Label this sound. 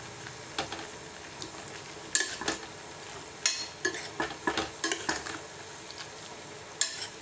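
spoon stirring pot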